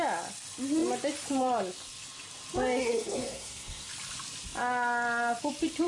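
Kitchen faucet running, its stream splashing onto a glass pot lid and into a stainless steel sink as the lid is rinsed. A voice comes and goes over the water, with gliding pitch and one held note about four and a half seconds in.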